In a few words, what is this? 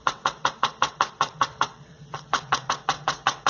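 paint dabbing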